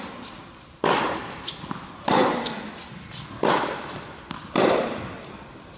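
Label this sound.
tennis ball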